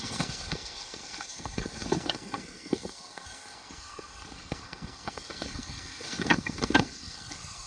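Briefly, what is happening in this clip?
Irregular rustling, scraping and knocking as a rope ladder with wooden rungs is handled and dragged across a plastic geomembrane pond liner.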